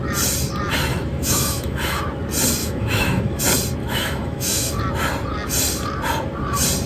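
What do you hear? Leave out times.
A woman's rapid, rhythmic Ida–Pingala pranayama breathing.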